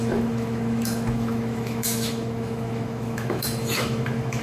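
Sparse light clicks and taps of kitchen utensils handled at a counter, over a steady low electrical hum.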